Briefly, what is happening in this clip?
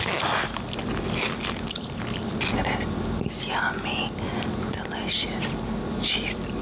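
Raw celery stick bitten and chewed close to the microphone.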